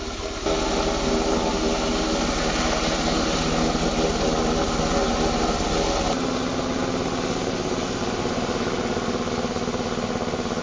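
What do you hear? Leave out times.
Military rescue helicopter flying overhead: the turbine engines and rotor run with a steady droning hum, changing abruptly a few times.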